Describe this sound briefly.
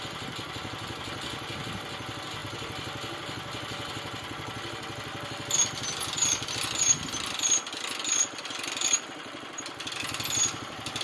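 Small engine of a homemade bandsaw sawmill running steadily.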